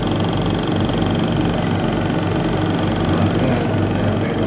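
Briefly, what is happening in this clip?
The vacuum pump of a MELAG Vacuklav 31-B+ steam autoclave running with a steady hum during the vacuum-drying phase.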